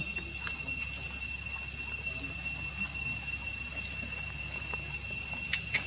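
Steady, high-pitched insect drone, with a few faint clicks about half a second in and again near the end.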